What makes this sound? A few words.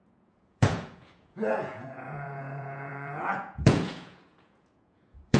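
performer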